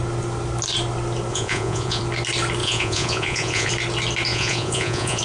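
Water draining from a tilted plastic container of soaked paper towel into a bowl: a small splash about half a second in, then irregular drips. This is the excess water running off a freshly soaked acrylic wet palette.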